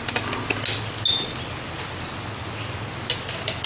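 A few light, sharp metallic clicks and tinks as pliers work a freshly notched stainless steel strip; one tink rings briefly. A steady high-pitched whine runs underneath.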